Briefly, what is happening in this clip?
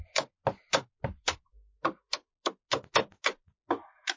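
Small magnetic balls clicking and snapping together as strands of them are pressed onto a built-up wall, in irregular sharp clicks.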